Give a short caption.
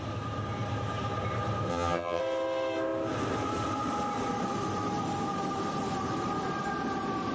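Train passing on the rails.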